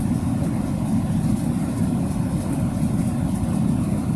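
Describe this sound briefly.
Steady, unbroken low rumble of background noise with a faint high hiss over it, and no distinct events.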